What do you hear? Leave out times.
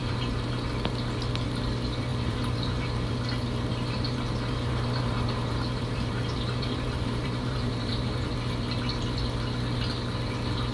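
Reef aquarium's water circulation running: a steady low hum with water trickling and dripping.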